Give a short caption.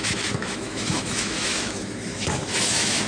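Rubbing and rustling handling noise against paper and a hard counter.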